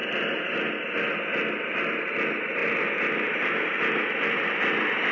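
O-scale model steam locomotive running past on three-rail track: a steady hissing rush from its onboard sound system and rolling wheels, with faint regular chuff-like ticks.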